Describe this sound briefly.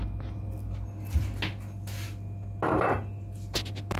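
Sparse kitchen handling sounds as the biryani pot is layered: a few light clinks, taps and soft rustles of utensils and dishes.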